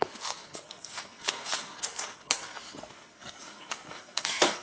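Chewing a large mouthful of food close to the microphone: irregular soft crunches and wet mouth clicks.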